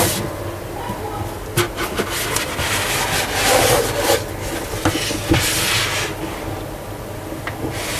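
Cardboard packaging of a headset box sliding and rubbing as it is handled and the outer sleeve is drawn off, with a few sharp knocks of the box along the way.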